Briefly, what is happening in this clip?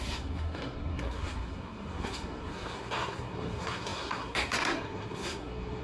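Handling noise from a hand-held camera being carried around: scattered light knocks and clicks over a steady low hum.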